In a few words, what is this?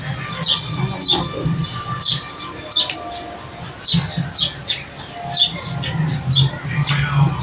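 rooster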